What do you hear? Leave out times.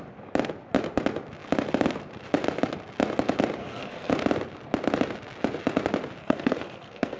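Aerial fireworks bursting in quick succession.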